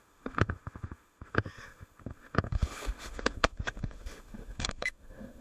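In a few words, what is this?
footsteps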